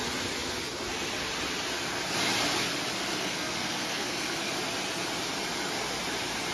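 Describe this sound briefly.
Istobal M'Start rollover car wash at work on a car.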